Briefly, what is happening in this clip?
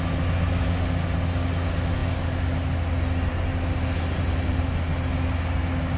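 An engine running steadily at an unchanging speed, with road traffic noise.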